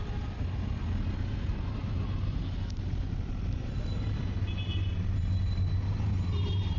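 Steady low drone of road traffic, a vehicle engine running close by, holding even throughout.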